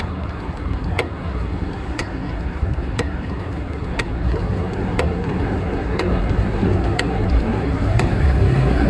Stoppenberg, Essen, Deutschland - essen, am schultenhof, traffic light sound signals
An einer Ampelanlage an einer Kreuzung. Das Klicken der Signalgeber für blinde Menschen und das sonore Brummen einer Vibrationsschaltung bei Grün im allgemeinen Verkehrstreiben.
At a traffic light at a crossing. The click sounds of the audible system for blind people and the sonorous hum of a vibration as th traffic light turns green sounding inside the overall traffic noise.
Projekt - Stadtklang//: Hörorte - topographic field recordings and social ambiences
29 April 2014, 11:30